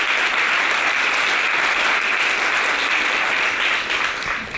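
Audience applauding, a steady clatter of many hands that dies away near the end.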